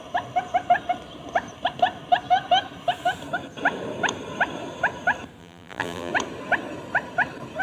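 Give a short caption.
Barred buttonquail calls from a lure recording.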